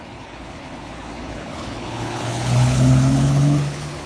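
A car driving past close by on a wet road: tyre hiss and engine hum swell to a peak about three seconds in, the hum rising slightly in pitch, then fall away quickly.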